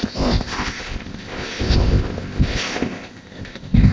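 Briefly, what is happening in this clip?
Nylon tent door zipper being pulled open in several strokes, with the tent fabric rustling.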